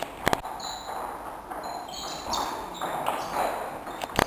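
Table tennis ball clicking off bats and tables during rallies, with sharp double clicks about half a second in and near the end. Short high squeaks of shoes on the hall floor come in between.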